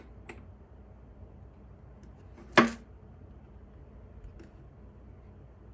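Hands handling a wooden backgammon case with brass fittings: a few faint clicks and one sharp clack of hard parts knocking together about three seconds in.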